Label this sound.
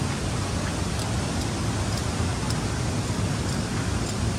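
stream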